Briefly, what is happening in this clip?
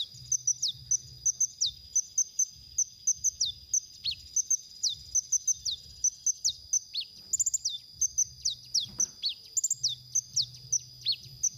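Sunbird singing.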